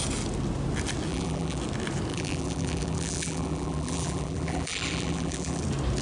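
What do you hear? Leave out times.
Small clicks and taps of tools and parts being handled while an iPhone 7 Plus is taken apart.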